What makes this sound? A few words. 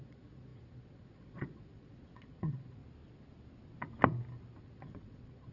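bird feeder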